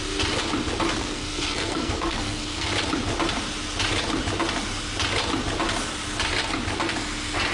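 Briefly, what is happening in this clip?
Automatic HDMI connector assembly machine running, a continuous fast clatter of small metal parts and mechanisms, pulsing in a regular cycle, over a steady hum.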